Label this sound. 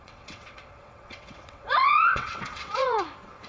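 girl's voice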